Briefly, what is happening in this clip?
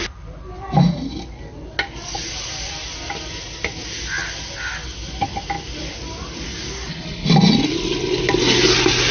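Eggplant frying in masala in a clay pot, sizzling, stirred with a wooden spoon that knocks and scrapes against the pot.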